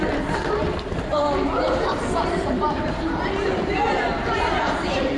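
Overlapping chatter of many children's voices, with the footfalls of kids jogging on a wooden gym floor.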